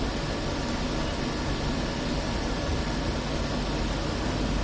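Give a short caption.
Steady running noise inside a Hong Kong Peak Tram car, a cable-hauled funicular, as it rolls down the track.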